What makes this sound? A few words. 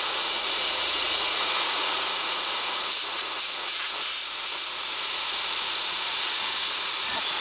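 air nozzle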